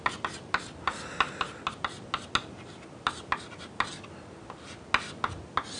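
Chalk writing on a chalkboard: a faint, quick, irregular series of sharp taps and short scrapes as letters and symbols are stroked out.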